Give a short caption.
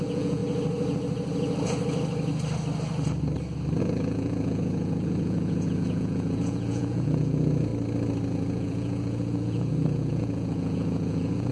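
Chevrolet Sail sedan's exhaust through an aftermarket Borla muffler with twin tips: idling steadily.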